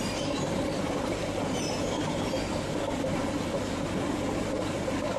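Aquarium water flowing steadily, a continuous crackly bubbling and trickling.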